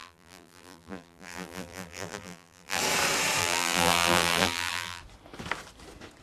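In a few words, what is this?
electric cutter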